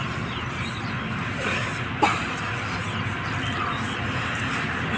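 Steady outdoor background noise, with one sharp knock a little past two seconds in.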